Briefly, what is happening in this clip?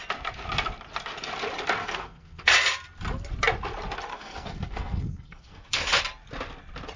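Irregular sharp clinks and knocks of hard objects, with water sounds between them.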